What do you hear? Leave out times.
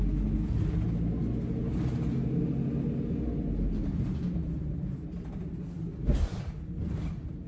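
ADL Pointer Dart single-deck bus heard from inside the saloon while under way: the engine thrash, which the uploader calls hoovering, climbs and falls again and again as the bus pulls away, changes gear and slows.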